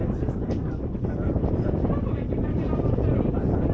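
Steady low rumble of a moving passenger ferry heard from the open deck, with wind buffeting the microphone.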